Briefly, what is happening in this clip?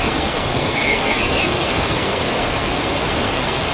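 Steady rushing of a waterfall, with short high chirps now and then.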